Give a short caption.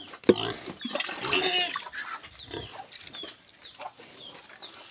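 Domestic pigs calling from their pen in a string of short grunting calls.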